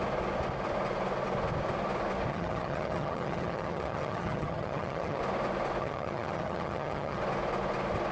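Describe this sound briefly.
Engines of heavy asphalt-paving machinery running steadily.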